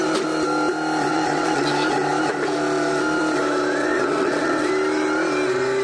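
SkyTrak telehandler's diesel engine running steadily under load as its hydraulics lift a steel beam, with a higher whine that wavers and rises in pitch from the middle on; the engine note drops a little near the end.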